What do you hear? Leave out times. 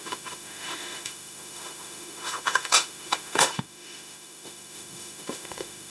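Pokémon trading cards being handled and turned over: light rustling and scattered sharp clicks and snaps of card stock.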